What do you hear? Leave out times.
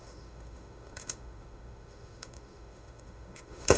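Small clicks of metal hardware and a screwdriver being worked inside a sheet-metal computer chassis at the fan mount.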